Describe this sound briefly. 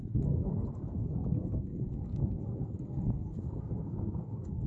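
Wind rumbling on the microphone, with small waves lapping against the rocky shore.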